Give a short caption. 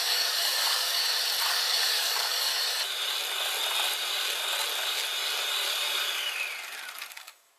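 Electric hand mixer running at high speed, its beaters churning butter and egg in a stainless steel bowl.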